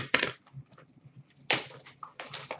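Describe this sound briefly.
Trading card pack wrappers being torn open and handled: irregular crinkling and crackling.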